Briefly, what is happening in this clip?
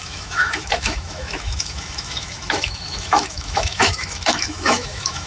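Cauliflower florets being stirred through a wet masala gravy in a non-stick kadhai with a metal spatula: faint wet, liquid stirring sounds with irregular light clicks and scrapes of the spatula against the pan.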